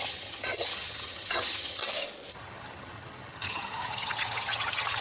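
A metal ladle scrapes and knocks against a steel wok, several strokes, as shrimp stir-fry with a sizzle. After a short lull about halfway through, a steady dense sizzle follows as a grouper fries in hot oil in a pan.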